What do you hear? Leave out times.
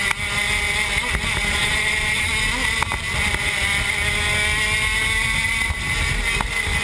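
TM K9c 125cc two-stroke shifter kart engine at racing speed, heard from on board: the note climbs repeatedly as it revs out through the gears and drops back on each shift and under braking.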